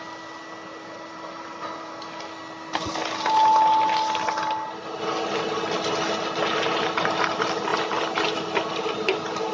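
Old small vacuum cleaner (a 'Bumblebee-4') running steadily, drawing air through a homemade plastic cyclone dust separator. About three seconds in the sound changes sharply. A brief high whistle follows, then a busier rushing with many small clicks.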